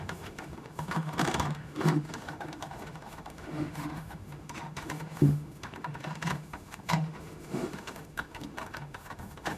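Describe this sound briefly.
Green willow rods clicking and rubbing against each other as they are hand-woven round willow uprights: faint, irregular small clicks and rustles.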